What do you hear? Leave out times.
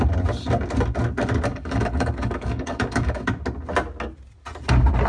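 Hand screwdriver backing out a screw from a metal crisper-drawer guide rail inside a refrigerator: a run of quick small clicks and scrapes.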